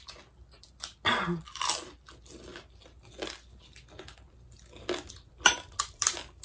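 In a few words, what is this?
chewing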